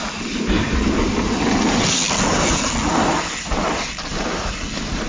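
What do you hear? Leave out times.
Mountain bike riding down a dirt trail: tyre noise and rattling over bumps.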